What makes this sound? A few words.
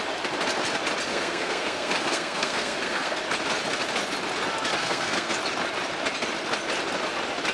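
steam train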